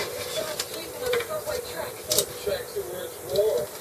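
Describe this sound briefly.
Scattered light clicks and taps, irregularly spaced, from small plastic model-kit parts and hobby tools being handled during assembly.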